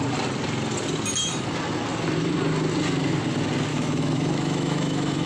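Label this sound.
motor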